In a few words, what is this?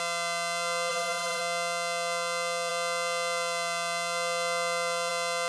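siren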